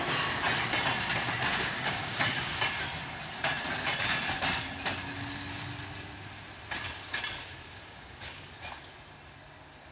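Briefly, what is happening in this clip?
Passenger coaches of a departing train rolling past, their wheels clattering over the track in a rumble of clacks.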